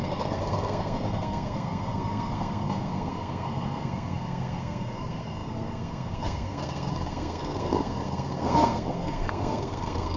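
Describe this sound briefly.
Dirt bike engines running while riding a trail, heard close from a bike-mounted camera.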